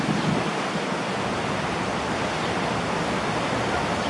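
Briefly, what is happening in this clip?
Steady outdoor background hiss.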